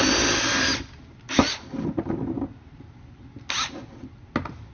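Cordless drill running as the bit goes the rest of the way through a plastic pipe wall, stopping about a second in. A few sharp clicks and knocks follow.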